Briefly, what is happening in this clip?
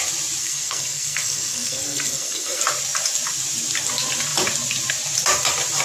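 Oil sizzling in a nonstick pot while fried chicken koftas are lifted out with a slotted metal spoon, which scrapes and clinks against the pot and the glass bowl again and again.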